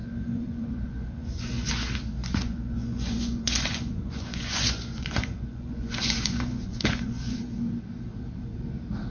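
Crinkly rustling of a diaper's plastic-backed outer layer and absorbent pads being handled and pressed flat, a series of short rustles for several seconds in the middle.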